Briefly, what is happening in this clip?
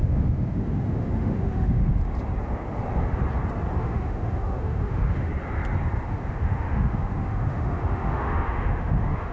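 Boeing 747-400M's four General Electric CF6-80C2 turbofans at takeoff thrust: a loud, heavy low rumble as the airliner lifts off and climbs away.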